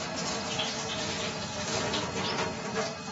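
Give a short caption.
Milk bubbling at a boil in a cooking pot: a steady watery hiss with small pops and clicks.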